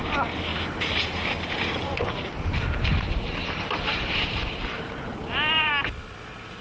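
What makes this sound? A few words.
human voice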